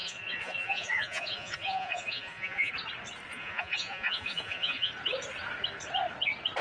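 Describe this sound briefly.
Small birds chirping and calling, many short high notes with some lower calls mixed in, with a few sharp clicks.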